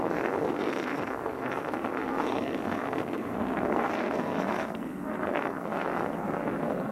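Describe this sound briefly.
Military jet aircraft flying overhead: steady engine noise with a faint whine that slowly falls in pitch.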